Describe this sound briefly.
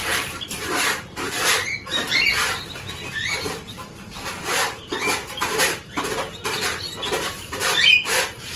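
Aviary of small finches and Java sparrows fluttering and calling.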